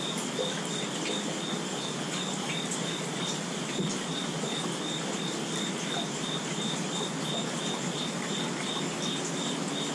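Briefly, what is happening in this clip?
Steady rain falling on a wooden deck and potted plants, with a few louder drops landing.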